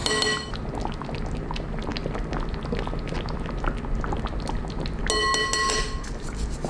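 A pan of veal stew simmering, its thick sauce bubbling steadily with many small pops. A steady pitched tone sounds briefly near the start and again about five seconds in.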